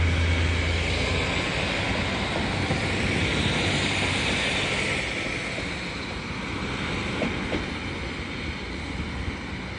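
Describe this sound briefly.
Class 153 diesel multiple unit approaching with its engine running.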